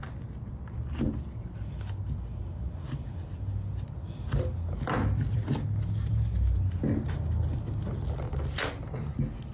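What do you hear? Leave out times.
Cardboard tubes of a firework cake being pried and torn apart by hand: irregular ripping, scraping and sharp snaps of paper and glued cardboard.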